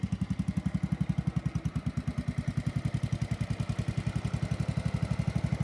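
Small John Deere garden tractor engine idling steadily, with an even chugging of about ten firing pulses a second.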